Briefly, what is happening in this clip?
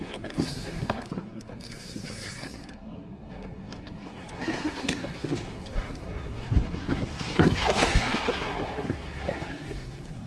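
Mechanical clicks and rattles from a fishing kayak and its gear over a steady low hum.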